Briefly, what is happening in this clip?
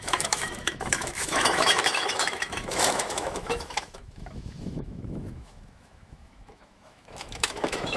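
A heavy wheelie bin full of plastic bottles and cans being tipped out, the containers clattering and clinking as they slide out in three long rushes with pauses between.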